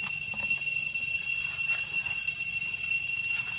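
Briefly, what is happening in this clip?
Steady high-pitched insect drone that holds one even tone throughout, over a low steady rumble, with a few faint clicks.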